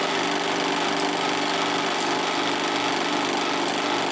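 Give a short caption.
16mm film projector running steadily: the fast, even clatter of its film-advance mechanism over the steady hum of its motor.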